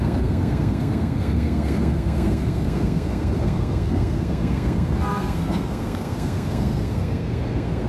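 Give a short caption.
New York City subway trains on elevated steel track.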